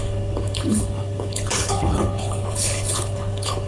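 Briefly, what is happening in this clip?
Dishes and cutlery clinking in irregular light clicks and knocks over a steady low hum.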